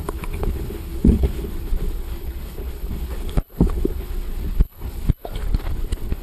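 Low steady rumble of water moving against an underwater camera housing, with a few sharp knocks and two brief dropouts around the middle.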